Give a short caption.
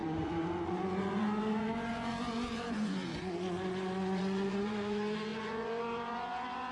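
Historic racing car's engine accelerating hard uphill, its pitch climbing steadily.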